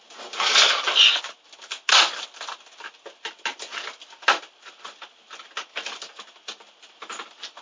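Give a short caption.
Scattered plastic clicks, taps and scrapes from an Asus K55VJ laptop's case and keyboard being handled and pressed while the keyboard is worked loose from its screws and plastic clips.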